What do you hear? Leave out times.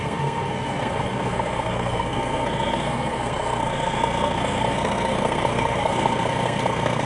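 The Detroit Diesel Series 60 diesel engine of a 2001 MCI D4000 coach bus, heard from inside the cabin while under way.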